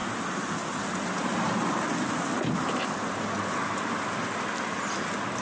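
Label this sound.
car door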